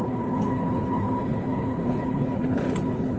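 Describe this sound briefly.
Steady mechanical drone of heavy machinery.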